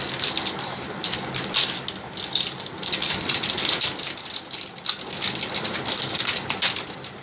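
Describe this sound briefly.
Clear plastic packaging crinkling and crackling in irregular bursts as it is torn open and the small plastic-wrapped packs of air-dry clay inside are pulled out and handled.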